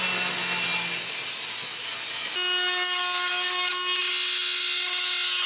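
Electric woodworking power tool running: a rough cutting or sanding noise for about three seconds, then an abrupt change to a steady high-pitched motor whine.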